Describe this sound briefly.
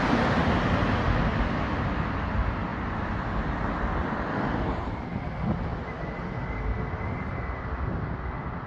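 Road traffic passing on a busy road.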